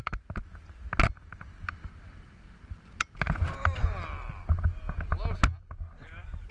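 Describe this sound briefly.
Radio-controlled scale rock crawler knocking and scraping its tyres and chassis on granite rock, a scatter of sharp knocks and clicks over a steady low rumble.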